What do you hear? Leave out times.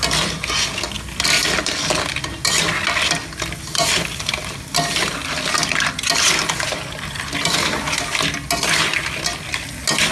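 Crab pieces being stir-fried in an aluminium wok: a metal spatula and spoon scrape and clink against the pan over a continuous sizzle.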